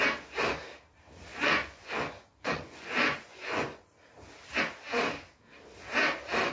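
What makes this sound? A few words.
breathing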